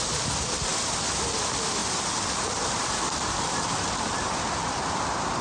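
Wind rustling aspen leaves: a steady, soft hiss of fluttering leaves that eases slightly toward the end.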